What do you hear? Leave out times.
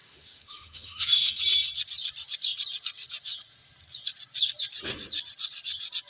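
Sandpaper scrubbing rust off the steel jaws of a pair of cutting pliers that are jammed with rust, in quick short strokes: one run, a brief pause.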